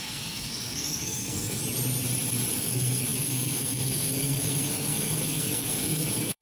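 Tissue paper production line machinery starting up. A motor whine rises steadily in pitch over a couple of seconds, then holds a high steady note over a low pulsing hum, until the sound cuts off abruptly near the end.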